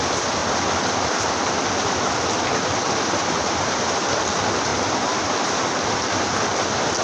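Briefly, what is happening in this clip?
Steady heavy rain, an even hiss.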